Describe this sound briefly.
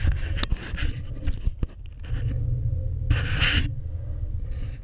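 Wind buffeting a low-mounted action camera's microphone, a steady deep rumble.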